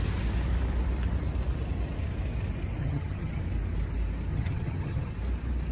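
Road traffic: a van passing, then a loaded dump truck pulling by, with a steady low engine and tyre rumble that eases a little toward the end.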